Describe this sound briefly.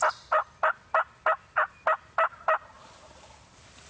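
Wild turkeys calling.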